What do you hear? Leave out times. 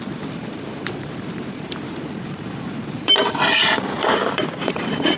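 Metal utensil clinking and scraping against a large metal cooking pot.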